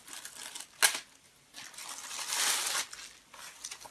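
Plastic-bagged items being handled in a cardboard box: plastic packaging crinkling and rustling, with a sharp click about a second in and a longer rustle in the middle.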